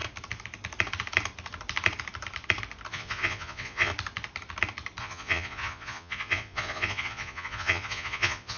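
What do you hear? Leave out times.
Fast, continuous typing on a Keycool KC84 mechanical keyboard with Huano dustproof red linear switches and PBT OEM-profile keycaps: a dense clatter of keystrokes.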